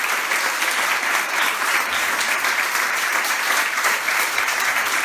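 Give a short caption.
Audience applauding steadily, the clapping of many hands going on without a break.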